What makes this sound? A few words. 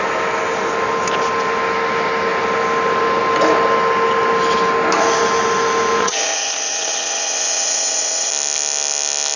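TIG welder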